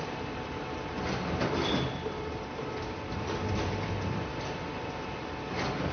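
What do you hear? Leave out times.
Nagel Robo Feeder and Foldnak 8 folder-stitcher line running, a steady machine hum with irregular sharp clacks as sheets are fed and handled.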